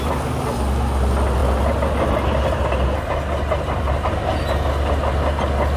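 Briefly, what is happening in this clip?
Shantui crawler bulldozer working: its diesel engine runs with a steady low drone under a rapid, continuous metallic clatter of the tracks.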